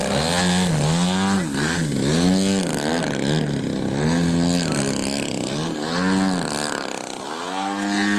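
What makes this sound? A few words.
RC airplane engine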